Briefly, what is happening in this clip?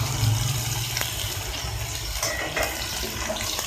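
Steady sizzling hiss of a pan of leftover karahi gosht as boiled macaroni is tipped into it from a plastic colander.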